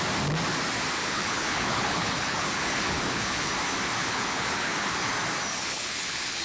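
Jet truck's jet engine running: a loud, steady rushing noise with a high whistle that starts to fall in pitch about five and a half seconds in.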